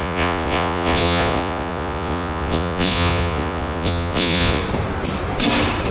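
A hammer knocking on steel parts of a tractor's dual clutch pressure plate assembly while its release fingers are being set: about eight sharp, unevenly spaced metallic knocks, each ringing briefly.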